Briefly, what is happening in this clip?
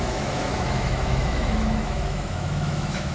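Road traffic passing outside.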